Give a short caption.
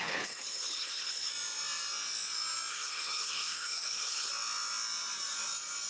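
Bench grinder grinding metal held against the spinning wheel, a harsh continuous grinding.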